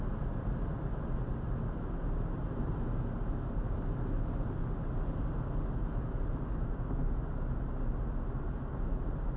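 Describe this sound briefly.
Steady road noise inside a car at motorway speed: tyre rumble and engine drone.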